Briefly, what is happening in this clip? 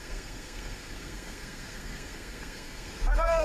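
Whitewater rushing steadily down a concrete weir drop.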